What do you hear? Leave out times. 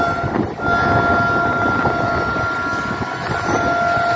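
Passenger train running, heard from an open coach window: steady rumble and rattle of the coaches on the track.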